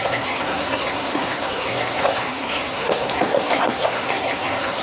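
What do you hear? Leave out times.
Hot soldering iron melting notches into a plastic tackle-box divider: a faint scatter of small crackles and pops over a low steady hum.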